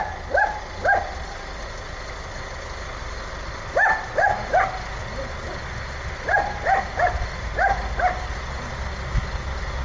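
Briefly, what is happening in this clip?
A dog barking repeatedly in quick runs of three to five barks, with short pauses between the runs.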